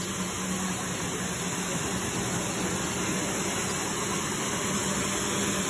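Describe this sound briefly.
Ride-on floor scrubber running: a steady hiss of its brushes and vacuum with a low hum, growing louder as it drives closer.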